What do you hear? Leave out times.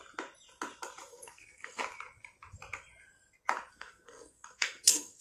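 Screwdriver turning a screw into a toddler tricycle's hard plastic handlebar and head, with irregular clicks, knocks and scrapes of plastic and metal.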